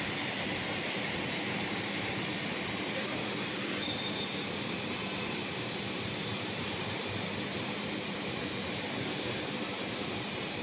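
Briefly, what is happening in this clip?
Three-phase package air conditioner running, its condenser fan blowing a strong, steady rush of air over a constant mechanical hum. The unit has just been started and is being charged with R22 refrigerant.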